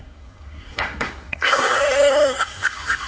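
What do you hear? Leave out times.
Voices across quick cuts.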